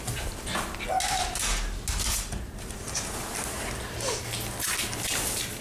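Five-week-old West Highland White Terrier puppy's claws clicking and tapping irregularly on a hardwood floor, with one brief squeak about half a second in.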